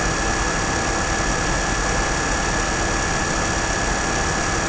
Computer - Laptop - CD - Spin up
Laptop CDROM drive spins up, spins down, resets head, spins up again, and reads disk.
computer, spinup, laptop